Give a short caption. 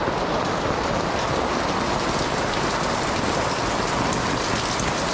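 Torrential rain pouring steadily onto a wet concrete alley, a dense, even hiss with no let-up.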